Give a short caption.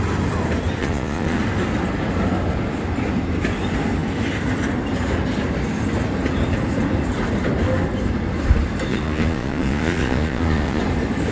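Double-stack container freight train rolling steadily past: a continuous rumble and rattle of intermodal well cars, with the wheels clacking over the rail joints.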